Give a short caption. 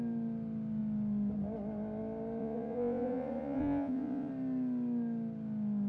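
Kawasaki Ninja ZX-4RR's inline-four engine through an SC Project exhaust.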